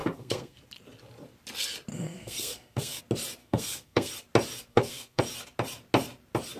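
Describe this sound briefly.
Sandpaper rubbed quickly back and forth by hand over the rusty steel blade of an old drawknife to take off the rust.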